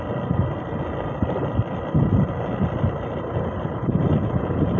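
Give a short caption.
Motor scooter's small engine running steadily as it is ridden along at road speed, with wind buffeting the microphone.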